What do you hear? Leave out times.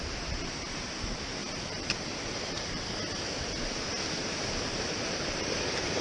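Rushing water of a mountain stream cascading over rocks, a steady dense hiss growing steadily louder.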